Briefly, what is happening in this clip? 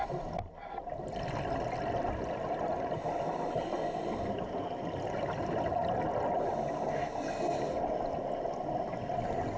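Scuba regulator breathing heard underwater.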